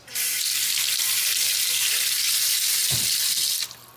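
Kitchen faucet running water over a tomato held in the sink to rinse it: a steady hiss that comes on sharply just after the start and is shut off sharply just before the end. A dull bump sounds shortly before the water stops.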